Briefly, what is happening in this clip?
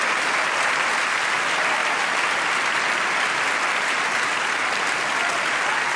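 Concert audience applauding steadily between pieces.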